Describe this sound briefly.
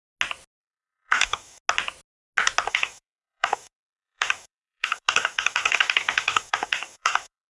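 Typing on a computer keyboard.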